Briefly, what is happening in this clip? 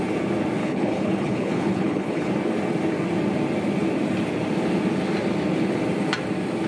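Hand hammer striking a red-hot steel bowie knife blade on an anvil.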